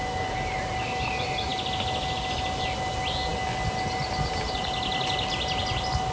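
Level crossing warning bell ringing as one steady high tone, with a songbird singing two rapid trills over low wind rumble.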